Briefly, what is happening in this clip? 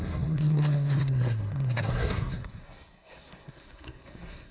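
Snowmobile engine revving up and down over and over as the sled runs along the trail.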